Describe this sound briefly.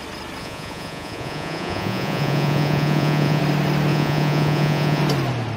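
A car engine running at a steady pitch while driving.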